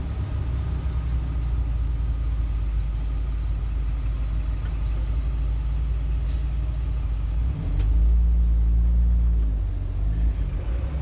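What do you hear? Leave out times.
A motor vehicle's engine running with a low, steady rumble.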